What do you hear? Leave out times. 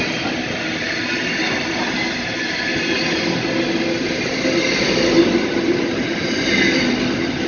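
Container wagons of a Pacific National intermodal freight train rolling past close by: a steady rumble and rattle of steel wheels on rail with a few sharp clanks.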